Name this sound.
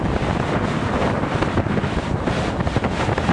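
breaking ice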